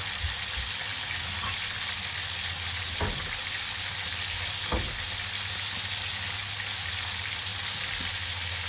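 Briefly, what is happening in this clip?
Small whole fish frying in hot oil in a pan: a steady sizzle. A few sharp knocks stand out.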